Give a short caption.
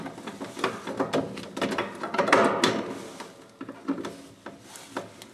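Cover of a boiler wiring box being fitted back on by hand.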